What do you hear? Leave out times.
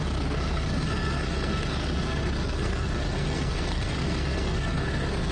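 Helicopter engine and rotor noise inside the cabin: a loud, steady low rumble with a couple of thin, steady whining tones above it.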